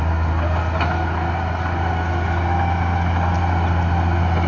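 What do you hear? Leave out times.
Small crawler bulldozer's diesel engine running steadily under load, with a wavering whine above the low engine hum, growing gradually louder as the dozer comes closer. A few faint clicks.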